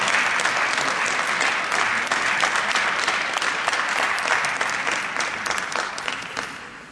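Audience applauding in an ice arena, with single claps standing out; the applause dies away about six and a half seconds in.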